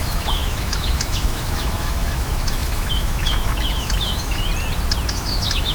wetlands near Bargedzino village - wetlands ambience
ambience at the wetlands and peatbogs near Bargedzino village. (roland r-07)